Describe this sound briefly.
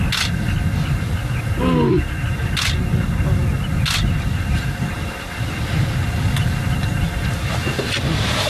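Lion calling.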